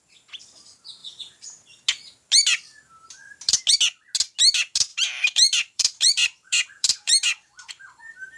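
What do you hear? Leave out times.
Caged black drongo giving harsh, sharp squawking calls.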